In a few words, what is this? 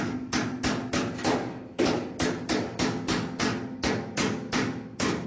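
hammering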